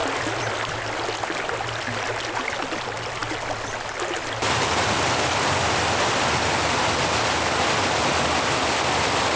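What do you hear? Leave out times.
Shallow stream rushing over rocks.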